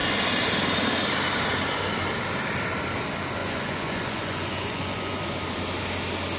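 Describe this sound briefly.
Eurocopter EC135 air ambulance helicopter running on the ground: a steady rushing engine noise.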